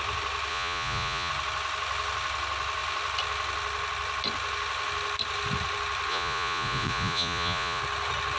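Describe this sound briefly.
A heavy construction machine's engine idling steadily.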